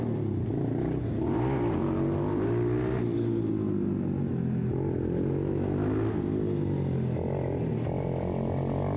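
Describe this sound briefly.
MRF 120 RC pit bike engine, heard on board, revving up and dropping back over and over as the throttle is opened and closed through the laps.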